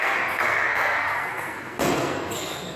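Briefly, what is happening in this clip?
Celluloid-style table tennis ball knocking back and forth off the bats and table in a rally, each hit echoing and dying away slowly in a large sports hall.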